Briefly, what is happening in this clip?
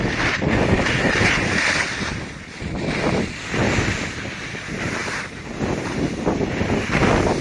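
Wind buffeting a cell phone's microphone over the hiss and scrape of snowblades sliding and turning through snow.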